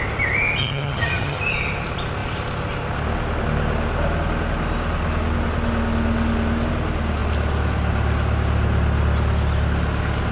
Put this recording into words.
Persistent birdsong is met with a loud humming of a truck in the background. The truck drives off, and as if taking a birdsong with it, we're left with more quiet soundscape. Recorded with ZOOM H5.